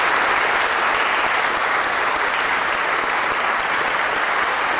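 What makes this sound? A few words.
applause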